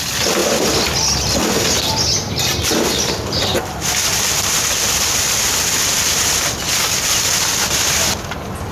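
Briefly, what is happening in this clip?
Soil being shaken through a round coarse wire-mesh sieve over a metal wheelbarrow: a steady rustling hiss of dirt grains and dry leaves on the mesh, with a few sharper scrapes.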